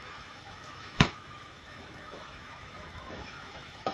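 Hard plastic clicks and knocks of a drill's housing shell and motor assembly being handled and fitted together: one sharp click about a second in, then a quick cluster of clicks near the end.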